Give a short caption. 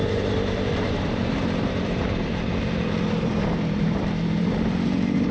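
Small-displacement mini bike engines running steadily at cruising speed.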